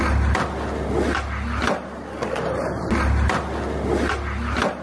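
Skateboard wheels rolling on concrete, broken by four sharp cracks of the board's tail popping and the deck slapping down as the skater tries a trick off a small set of stairs.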